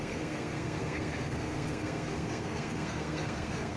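Steady rumble of a moving train, with a low hum.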